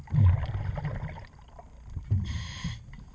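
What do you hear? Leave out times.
Scuba diver breathing through a regulator underwater.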